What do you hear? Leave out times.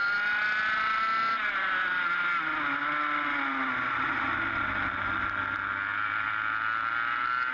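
Two-stroke TaG racing kart engine heard from onboard at race pace.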